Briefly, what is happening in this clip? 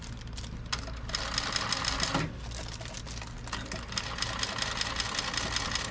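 TechSew 2750 industrial cylinder-arm sewing machine stitching a hair weft track onto a wig cap, the needle running fast and evenly in several short runs with brief stops between them. It is set to a speed of 700.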